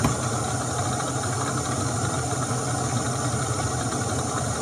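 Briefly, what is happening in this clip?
Small gas canister backpacking stove (Etekcity) burning steadily under an Esbit stainless steel coffee maker as its water heats toward brewing: a faint, even burner hiss.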